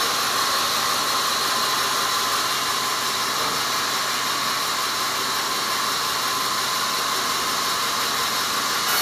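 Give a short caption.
Sawmill band saw ripping a teak log lengthwise, loud and steady, with a high-pitched whine over the hiss of the blade cutting through the wood.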